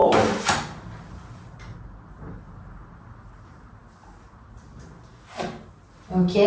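A woman's voice exclaiming at the start, with a brief sharp sound about half a second in. Then there is only quiet room sound, until a short spoken "ok" near the end.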